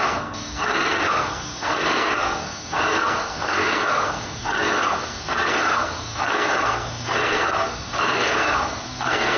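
Airless paint spray gun spraying a ceiling: a loud hiss that surges and eases in a regular rhythm, a little more than once a second.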